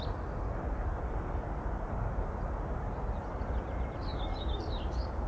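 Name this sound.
bird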